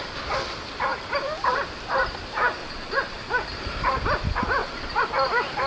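Hunting dogs yelping faintly, a steady run of short, high barks at about three a second.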